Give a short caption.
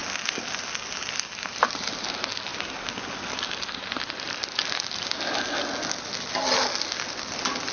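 Food frying and sizzling on a hot steel fire plate, a steady hiss with fine crackling.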